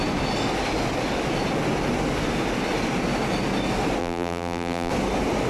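Steady rolling noise of a Eurotunnel Le Shuttle train running through the Channel Tunnel, heard from inside its enclosed vehicle-carrying wagon, with a few faint high squeaks.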